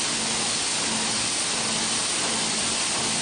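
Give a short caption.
Flat-pan roaster emptying its load: a steady rushing hiss of small roasted grains pouring from the tilted pan onto a stainless-steel hopper, over a steady motor hum.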